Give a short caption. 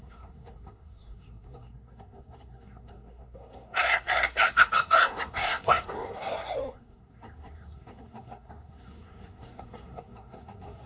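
A mixed backyard flock of chickens clucking softly while feeding.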